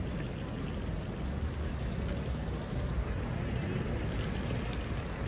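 City street ambience: a steady low rumble of traffic, with indistinct voices of passers-by.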